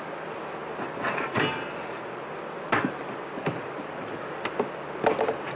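A few sharp knocks of wooden beehive boxes and lids being handled: one about three seconds in and two quick ones near the end, over a faint steady background.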